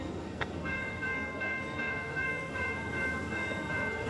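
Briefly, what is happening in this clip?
Amtrak diesel locomotive's K5LA air horn sounding as the train departs.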